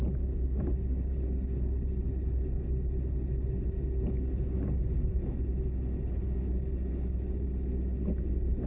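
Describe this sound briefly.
Steady low rumble of a car driving, with scattered faint ticks.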